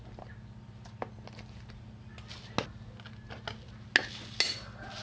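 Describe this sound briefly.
Scattered light clicks and knocks of garlic cloves being handled and set down on a wooden chopping board.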